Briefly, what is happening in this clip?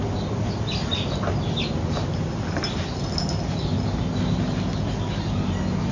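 Yellow Labrador retriever puppies playing with plush toys on a mat: a few small high squeaks and scattered light clicks and scuffles, over a steady low hum.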